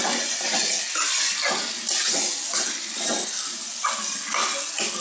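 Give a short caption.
Beef liver pieces going into a hot kadai of fried tomato-onion masala and sizzling, while a steel spatula stirs them with repeated sharp clicks and scrapes against the metal pan.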